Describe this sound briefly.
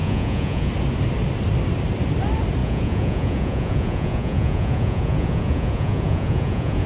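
Waterfall pouring over a stone weir into a pool, a steady, dense rush of falling and churning water.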